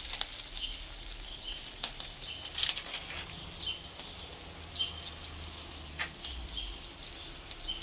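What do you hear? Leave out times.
Ćevapi and chicken skewers sizzling on a hot electric grill: a steady fine hiss with scattered small pops and crackles.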